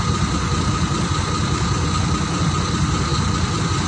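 A vehicle's engine idling steadily, with a thin steady high tone above the low running.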